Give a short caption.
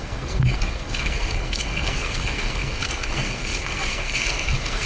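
Seawater washing and lapping among large granite boulders, a steady hiss of moving water.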